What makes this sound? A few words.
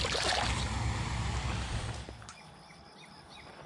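cricket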